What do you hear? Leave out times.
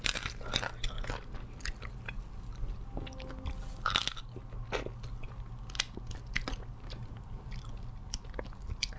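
Crayfish shells cracked and peeled by hand and the meat bitten and chewed close to the microphone: a string of short cracks and clicks, with a few louder cracks, over a low steady hum.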